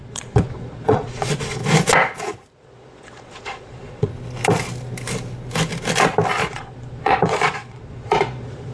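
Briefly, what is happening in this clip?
Chef's knife chopping an onion on a wooden cutting board: irregular sharp knocks of the blade on the board, with a few scraping sounds. A faint steady hum underneath.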